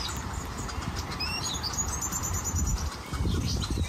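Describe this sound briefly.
Many small aviary finches chirping and calling in short, scattered high notes.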